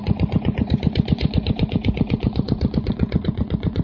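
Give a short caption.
Stationary engine driving an irrigation water pump, running steadily with a rapid, even chug.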